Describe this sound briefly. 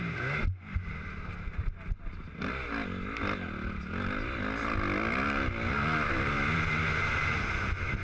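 Motocross bike engine revving up and down as it is ridden hard on a dirt track, heard through a helmet-mounted camera with wind noise.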